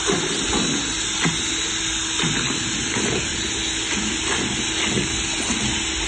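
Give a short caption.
Ryobi cordless drill spinning a propeller on a shaft under water, the motor whining and the prop churning the water.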